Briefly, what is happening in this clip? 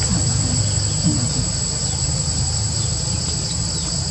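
Steady, high-pitched drone of insects.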